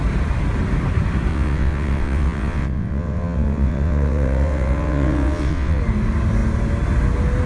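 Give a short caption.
BMW 335i's N54 twin-turbo inline-six, with catless downpipes and a Borla exhaust, pulling hard under acceleration, its note rising steadily in pitch.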